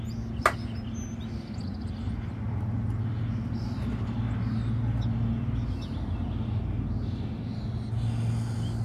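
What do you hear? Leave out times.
Small backyard birds chirping, with scattered short calls over a steady low hum.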